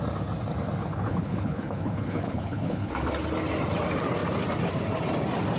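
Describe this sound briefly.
Caterpillar 120K motor grader's diesel engine running steadily and growing nearer.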